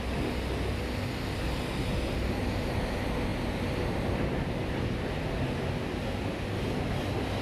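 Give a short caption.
High-pressure water jet from a car-wash lance spraying onto a motorcycle and the wet floor.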